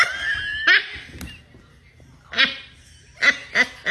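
A child's high-pitched wail, held for most of the first second and then cut off, followed by a few short bursts of laughter.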